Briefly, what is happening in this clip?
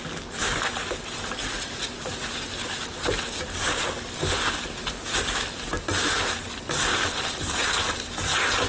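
Fine-mesh stainless steel sieve shaken over a metal bowl as flour is sifted onto sliced apples: a faint, stop-start hissing rustle.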